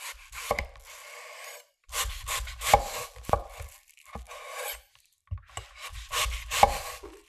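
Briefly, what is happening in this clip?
Kitchen knife slicing thinly through a skin-on apple half on a wooden cutting board: about five cuts, each a rasp through the apple flesh with a sharp tap of the blade against the board.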